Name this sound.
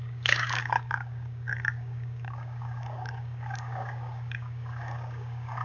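underwater camera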